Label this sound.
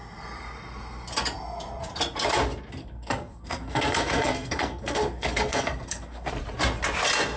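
stove parts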